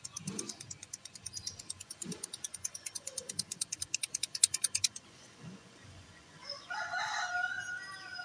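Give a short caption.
A touch-up paint pen being shaken.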